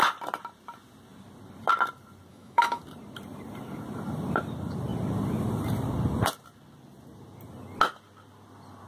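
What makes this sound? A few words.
machete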